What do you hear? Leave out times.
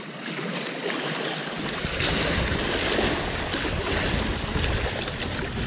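Small waves lapping against a rocky shoreline.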